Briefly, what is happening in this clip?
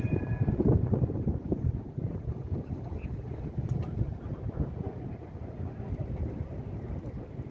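Electric city tram passing close by.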